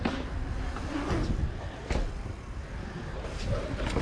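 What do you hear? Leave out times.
Wind buffeting a helmet-mounted action camera's microphone as a mountain bike rolls over rough concrete, with several sharp knocks and rattles from the bike.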